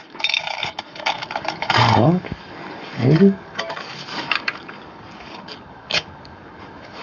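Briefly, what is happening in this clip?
Hands in work gloves handling old wooden matchsticks and small objects on rock and cardboard: rustling.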